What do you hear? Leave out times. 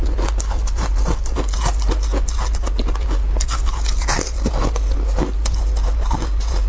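Biting and chewing a frozen dessert, with many irregular crunches, over a steady low hum.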